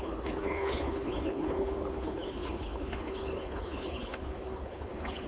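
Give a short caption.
Footsteps of people walking a woodland trail through brush, with birds chirping throughout.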